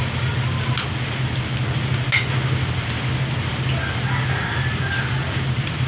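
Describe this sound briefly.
Steady low hum with three sharp clicks from handling an air rifle.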